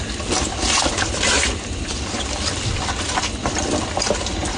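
Chopped cabbage leaves pushed by hand off a paper plate into a pot of boiling chicken broth: rustling leaves and soft pattering splashes, busiest about a second in, then a few scattered light taps.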